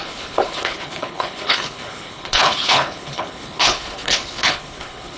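Commodore 2200 portable manual typewriter being handled as a sheet of paper is loaded and the paper support set: a series of separate sharp metal clicks and clacks, the loudest between about two and a half and four and a half seconds in.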